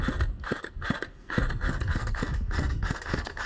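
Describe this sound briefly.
Jing Gong AR36C airsoft electric gun firing BBs, mostly in single shots.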